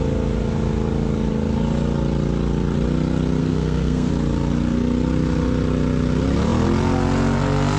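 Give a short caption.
Lifted Polaris side-by-side's engine revving as it churns through a deep mud hole on tall mud tyres.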